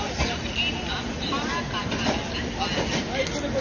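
Rajdhani Express passenger coaches rolling past along the platform as the train pulls out: a steady rumble with scattered knocks from the wheels. Voices are mixed in.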